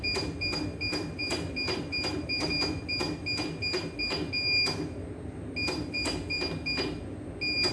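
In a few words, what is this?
embroidery machine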